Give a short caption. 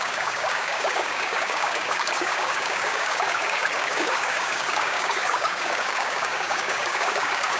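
Water pouring steadily from a sheet-waterfall spillway into a koi pond, with a continuous splashing rush.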